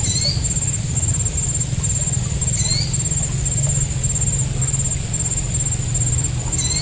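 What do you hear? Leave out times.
Insects trilling steadily in a high thin drone.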